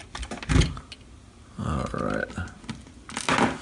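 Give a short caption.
Hand-tool handling on a DJI Phantom 4 drone's plastic shell: a series of separate sharp clicks and knocks as a small screwdriver works the body screws back in during reassembly.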